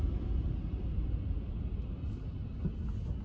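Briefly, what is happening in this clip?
Low, steady rumble of a car rolling slowly out of a drive-thru car wash, heard from inside the cabin.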